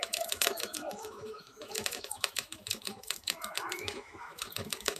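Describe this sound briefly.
Mechanical pencil lead scratching and tapping on Bristol board in quick bursts of many small strokes, with short pauses between the bursts.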